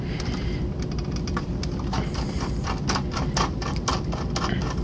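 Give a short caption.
Small hand screwdriver clicking and scraping against screws in a computer's sheet-metal chassis: scattered irregular clicks.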